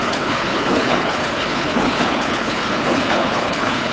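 Automatic vertical milk-powder sachet packing machine running: a loud, steady mechanical clatter with repeated clicks as it turns out filled sachets.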